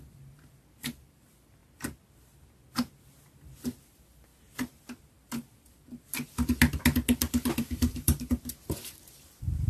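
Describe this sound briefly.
Hands kneading and squishing clear jelly slime, giving scattered clicks and pops.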